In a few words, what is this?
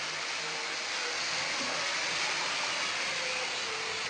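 toy train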